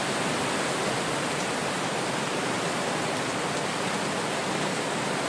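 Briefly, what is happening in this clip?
Heavy storm rain pouring down steadily onto the street, an even rushing with no pauses.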